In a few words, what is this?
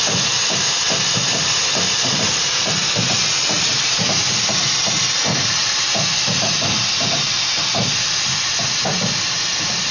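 air suspension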